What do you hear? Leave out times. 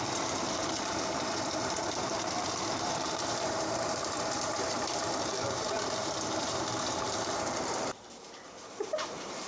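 Floured lamb tenderloin pieces sizzling in hot olive oil in a cast iron pot as they brown, a dense sizzle with many small pops.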